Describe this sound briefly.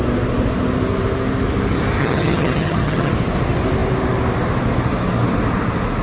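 Steady city road traffic: cars driving past on a multi-lane road, tyre noise with a faint engine hum.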